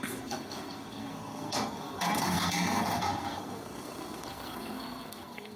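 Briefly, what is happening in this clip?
A horn sounds two long, steady blasts.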